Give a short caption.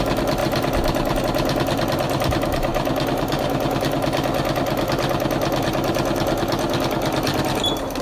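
Domestic electric sewing machine stitching a straight seam along the fabric edge.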